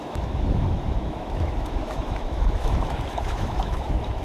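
Wind buffeting the microphone in uneven low rumbles, starting about a third of a second in, over the steady rush of turbulent river water.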